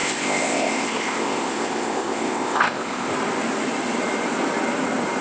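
Steady rushing hiss of a Boeing 777-300ER cabin's air-conditioning airflow, with a faint high whine held steady through it.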